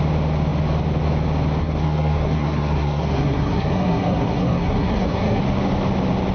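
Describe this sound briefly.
Cessna 150's Continental O-200 four-cylinder engine and propeller droning steadily in cruise, heard inside the small cockpit.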